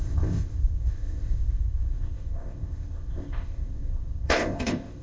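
1978 lift travelling between floors: a steady low rumble from the running car and hoist. About four seconds in there is a loud double clatter as the car stops at a landing, and the rumble then drops away.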